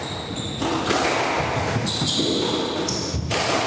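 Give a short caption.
Squash rally.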